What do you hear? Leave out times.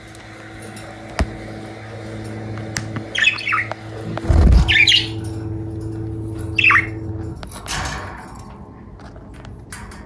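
Budgerigars giving a few short, scratchy chirps and squawks, spread across the stretch.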